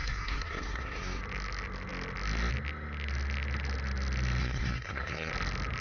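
Motorcycle engine heard through a cheap action camera with no proper microphone, so the sound is muffled and distorted. It ticks over at the lights with a steady low hum, and there is a brief loud rush a little over two and a half seconds in. From about four and a half seconds the engine note strengthens as the bike pulls away, with a short dip around five seconds.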